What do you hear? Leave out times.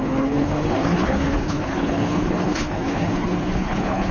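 Nissan S13 drag car's engine at full throttle down the strip, heard first from inside the cabin.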